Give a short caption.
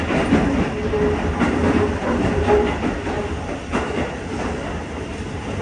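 Electric commuter train running at speed, heard from inside the car: a steady wheel-on-rail rumble with repeated clicks from rail joints.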